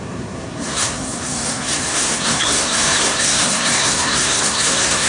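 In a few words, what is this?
ornithopter motor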